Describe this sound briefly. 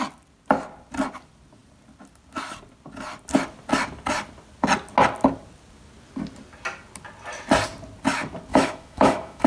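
Knife chopping raw liver finely on a cutting board.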